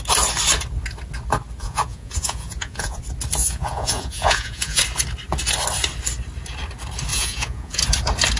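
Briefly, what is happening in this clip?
Sheet of origami paper being folded by hand: irregular crinkling and rustling, with short sharp scrapes and clicks as the creases are pressed flat on a cutting mat.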